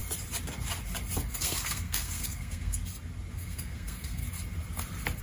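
Hands laying a thin sheet into a keyboard case and smoothing it down: faint rustling with scattered light taps and clicks.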